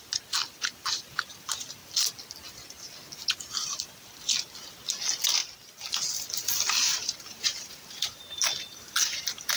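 A person biting and chewing a raw plant stalk and leaves, giving irregular crisp crunches, at times several in quick succession.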